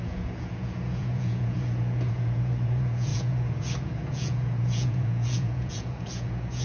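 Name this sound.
paper rubbing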